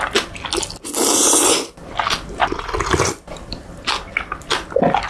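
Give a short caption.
Close-miked eating: slurping cold soy-milk noodles and crunching spicy fresh napa cabbage kimchi.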